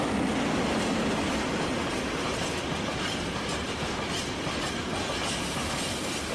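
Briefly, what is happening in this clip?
Mixed freight train of tank wagons and covered wagons rolling past close by: a continuous loud rumble of wheels on rail with clickety-clack over the rail joints.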